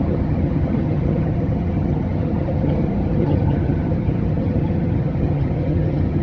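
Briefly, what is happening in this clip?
Heavy diesel earthmoving machinery, a bulldozer and dump trucks, running steadily under load.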